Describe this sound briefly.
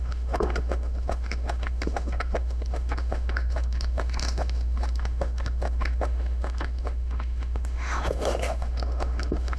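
Close-miked eating of beef bone marrow.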